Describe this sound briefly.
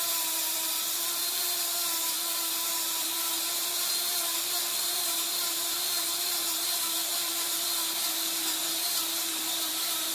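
Portable stainless steel high-speed dry grinder (JHR-30B type, spindle around 28,000 rpm) running at full speed with a steady high whine and hiss as it mills a dry charge, the unit rocked back and forth to keep the contents moving.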